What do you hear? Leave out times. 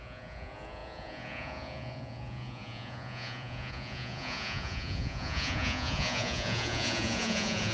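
Single-engine high-wing light aircraft flying low overhead.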